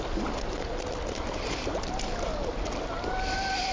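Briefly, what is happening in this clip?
A dog whining faintly, a few wavering whines that slide down in pitch, over the steady wash of river water; the dog is excited and eager to get at a freshly landed trout.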